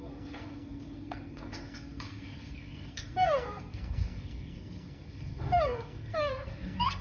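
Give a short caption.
Baby monkey calling.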